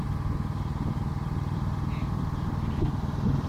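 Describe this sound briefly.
An engine running steadily at an even speed.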